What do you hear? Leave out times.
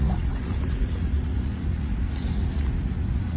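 Water poured from a steel bowl onto dry soil around a freshly transplanted chili seedling, splashing and trickling into the hollow at its base. This is the small first watering that lets the roots take hold.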